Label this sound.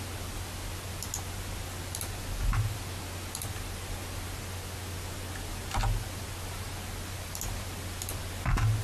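computer mouse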